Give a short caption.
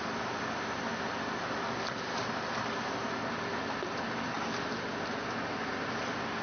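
A steady machine hum runs throughout, with a handful of sharp clicks as a knife blade knocks against a plastic cutting board while a breast is cut off a whole raw chicken.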